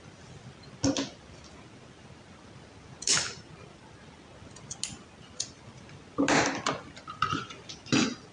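Irregular light clicks and taps from hands working a linen ribbon bow on a small card box, with the sharpest ones about three and about six and a half seconds in.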